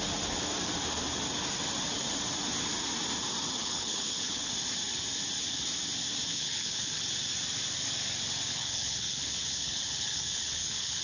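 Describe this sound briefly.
Steady, high-pitched drone of forest insects, unchanging throughout.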